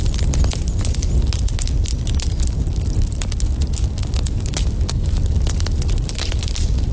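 Firewood burning in a bonfire, crackling with many irregular sharp snaps and pops over a low steady rumble.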